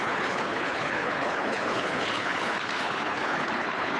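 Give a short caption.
Ice hockey in play: a steady scraping hiss of skates on the ice.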